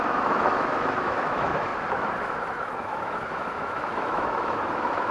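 Honda XRE 300's single-cylinder engine running as the motorcycle rides slowly over a cobblestone street, with steady road and wind noise.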